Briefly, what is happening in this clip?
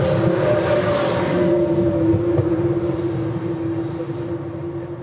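Trenitalia Frecciarossa high-speed train rolling past along a station platform: a steady wheel rumble with clicks over the rail joints.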